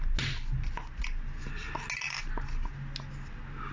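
Handling noises from an aerosol spray-paint can being turned over in the hands among plastic packaging: scattered light taps and clicks, with a short crackly cluster about two seconds in, over a steady low hum.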